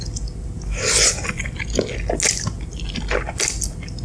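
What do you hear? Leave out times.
Close-miked chewing and biting of creamy pasta with grilled chicken: many short, irregular mouth clicks and smacks.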